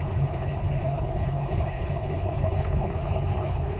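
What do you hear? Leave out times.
Dubai Metro train running through an underground tunnel, a steady low rumble and hum heard from inside the carriage.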